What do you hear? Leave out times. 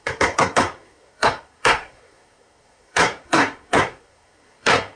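Sharp bench chisel paring cherry by hand, cleaning bridle-joint cheeks back to the shoulder lines.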